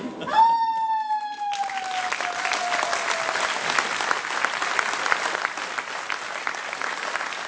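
Audience applause, opening with one high, drawn-out whoop that slides slowly down in pitch over a few seconds before the clapping takes over.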